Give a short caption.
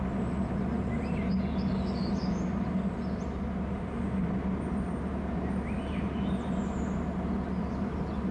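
Steady low hum and noise from an outdoor nest camera's microphone.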